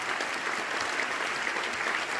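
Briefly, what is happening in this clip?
Audience applauding.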